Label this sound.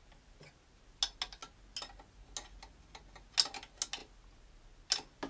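hand tool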